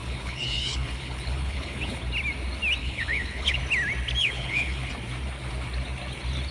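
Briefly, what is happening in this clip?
River rapids rushing over rocks: a steady water rush with a deep rumble underneath. Small birds chirp and twitter over it in short bursts throughout.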